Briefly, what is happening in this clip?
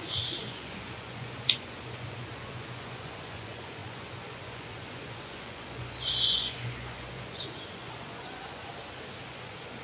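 Bird calls.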